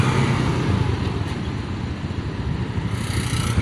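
Steady rumble of vehicles moving in road traffic: engine and road noise, with a brief hiss a little after three seconds in.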